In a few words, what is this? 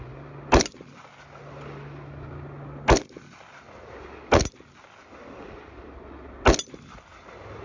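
pistol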